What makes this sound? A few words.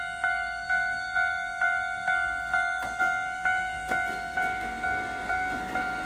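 level crossing alarm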